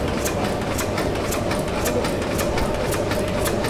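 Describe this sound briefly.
Sulzer tandem-compound steam engine running steadily, a continuous mechanical clatter with a faint hum and a few louder knocks.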